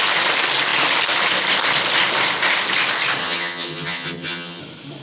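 Audience applause, many hands clapping, fading away over the last two seconds.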